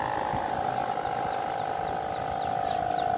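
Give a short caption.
Sendaren, the bow-shaped kite hummer mounted above a flying kite, droning a steady, slightly wavering tone.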